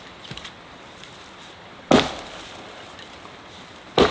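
Axe chopping into a dead leaning tree trunk: two sharp strikes, the first about one and a half seconds in and the second near the end, each ringing briefly.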